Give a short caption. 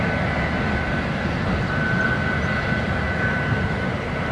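Airbus A320neo's CFM LEAP-1A turbofan engines running at taxi power as the jet rolls slowly past: a steady engine noise with a thin high whine that fades in and out.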